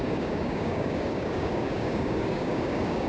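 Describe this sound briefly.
Strong wind buffeting the microphone over surf washing on the beach, a steady rushing noise.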